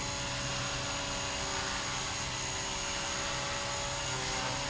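Blade Fusion 180 electric RC helicopter running at a steady head speed: the motor and rotors give a steady high whine.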